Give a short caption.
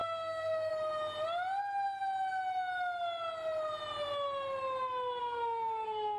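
Fire engine idling with a steady hum.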